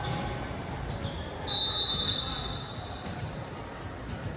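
Basketball game in a gym: ball bounces, sneakers squeaking and crowd chatter. About halfway through, a referee's whistle blows once for about a second; it is the loudest sound.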